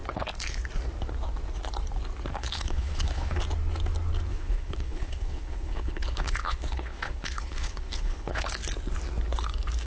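Close-miked biting and chewing of a crisp, flaky pastry: clusters of irregular crunches and crackles over a steady low hum.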